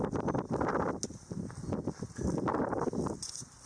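Storm wind buffeting the microphone in gusts, a rumbling roar that swells and drops.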